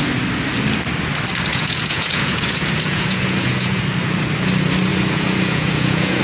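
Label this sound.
vehicle engine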